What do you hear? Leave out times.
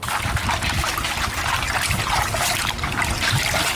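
Water splashing and trickling in a stainless steel basin as garlic scapes are swished and washed by hand.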